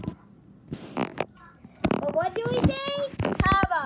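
A child making loud, high-pitched wordless vocal noises with sliding pitch, starting about halfway through, among a few knocks from the phone being handled; the first half holds only short scattered sounds.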